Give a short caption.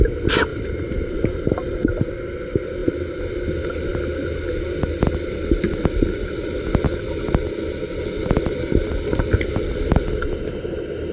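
Underwater sound: a steady hum with scattered sharp clicks and crackles.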